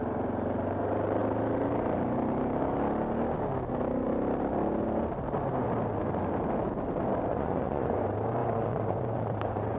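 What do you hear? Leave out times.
Motorcycle engine running while riding a gravel road, its pitch rising and falling again and again with throttle and gear changes, under a steady rush of wind and road noise on the microphone.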